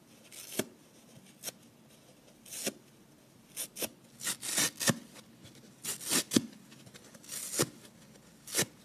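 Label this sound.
sponge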